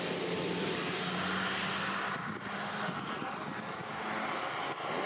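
RC model aircraft engine running steadily, a continuous rushing sound with a low hum underneath.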